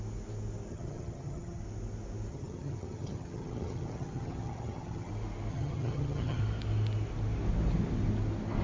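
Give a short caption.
Steady low mechanical hum inside a Ngong Ping 360 gondola cabin as it runs into the cable car terminal, from the station's drive machinery and cabin-handling equipment.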